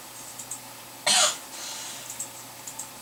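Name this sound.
cough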